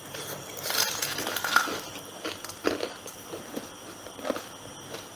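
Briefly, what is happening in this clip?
Bites into crispy-battered fried chicken.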